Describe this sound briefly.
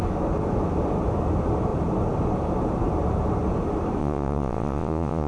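Steady low road noise of a car driving at highway speed: tyre and engine rumble.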